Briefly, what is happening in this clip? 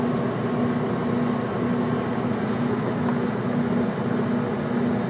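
Coldsweep induction stripping equipment and the generator that powers it running with a steady mechanical hum.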